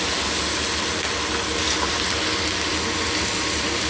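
Pumpkin pieces sizzling steadily in oil in a steel pot, being cooked dry without water while they are stirred with a wooden spatula. One sharp tap comes about a second in.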